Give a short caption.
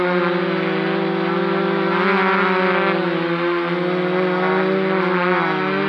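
Quadcopter drone's propellers and motors running in flight, a steady buzzing hum whose pitch wavers slightly as the drone holds and adjusts its position.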